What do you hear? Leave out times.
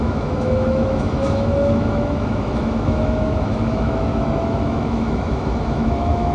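Class 710 electric train running, with a steady rumble and a low hum.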